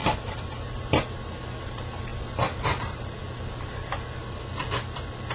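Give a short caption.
X-Acto knife blade scratching and clicking on paper as a slash cut is traced into it: short, irregular scratches, about ten of them, over a steady low hum.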